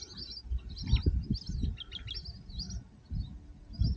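Small birds chirping in many quick, high, short notes, thinning out in the last second or so. Under them are irregular low thumps and rumbling, loudest about a second in and near the end.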